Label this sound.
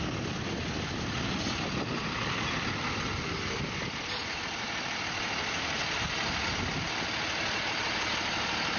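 truck engine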